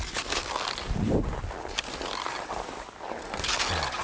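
Cross-country skis sliding and scraping on a groomed snow track, with the crunch of ski poles planted in the snow every second or so, heard close up on an action camera.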